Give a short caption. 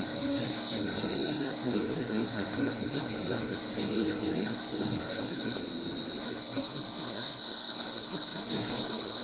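Cable-making machinery running steadily.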